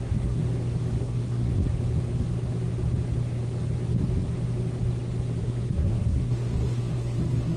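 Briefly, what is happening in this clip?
A steady low hum with scattered soft, low taps and thuds.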